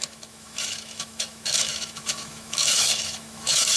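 Small plastic LEGO race car wheels rolling across a flat surface as the toy is pushed back and forth: a rasping rub in three short runs, the longest and loudest about three seconds in.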